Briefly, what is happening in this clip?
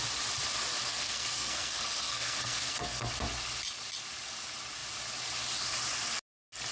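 Breaded chicken pieces deep-frying in a pot of oil, a steady sizzle.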